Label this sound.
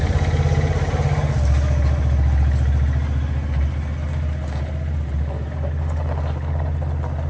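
ATV engine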